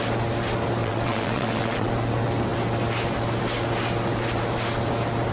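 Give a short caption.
Gyroplane's engine and pusher propeller running at take-off power through the take-off run, lift-off and climb-out: a loud, steady drone with a strong low hum. Brief rushes of wind noise across the microphone come and go throughout.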